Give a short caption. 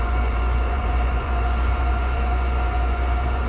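Steady low background hum with a faint constant tone above it.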